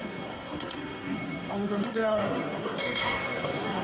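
People shouting amid the sounds of a wrestling bout, with two pairs of sharp clicks in the first half and a long held call near the end.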